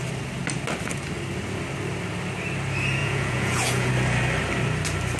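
A few sharp clicks and knocks from a cordless drill being handled: a loud click right at the start, a few lighter ones about half a second in and one more near the end, over a low steady hum.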